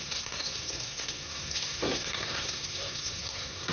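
Chopped smoked bacon sizzling and popping in a frying pan as it renders its fat, stirred a few times with a silicone spatula.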